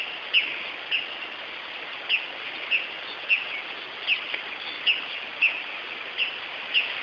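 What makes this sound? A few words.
bird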